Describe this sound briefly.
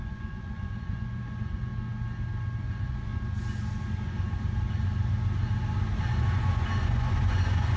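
BNSF diesel freight train approaching and arriving. Its horn sounds as a long steady chord in the distance while the locomotives' rumble grows steadily louder.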